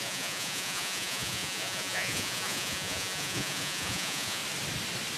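Steady rain hiss, even and unbroken.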